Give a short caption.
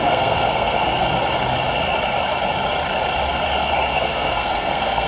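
Steady running noise of electric trains on the line: a Sotetsu train receding while a 185 series train approaches from far off.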